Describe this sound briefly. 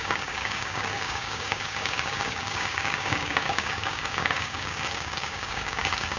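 Pechay (bok choy) sizzling steadily in hot oil in a wok as a wooden spatula stirs and turns the leaves, with light scrapes against the pan.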